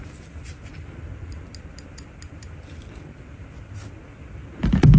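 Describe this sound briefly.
Hand tools being set down one at a time on a tabletop: a roll of masking tape, a pair of metal tweezers and a utility knife, giving a series of thuds and clacks.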